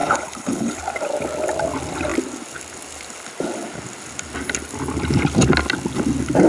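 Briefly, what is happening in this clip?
Water rushing and bubbling around an underwater camera in uneven bursts, with scattered sharp clicks and knocks from spearfishing gear.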